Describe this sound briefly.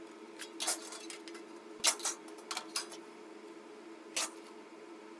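Scattered clinks, taps and knocks of thin sheet metal and hand tools being handled on a perforated steel workbench, over a steady low hum.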